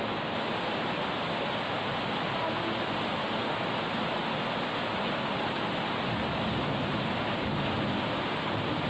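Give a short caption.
Heavy rain falling on wet pavement and plants, a steady loud hiss.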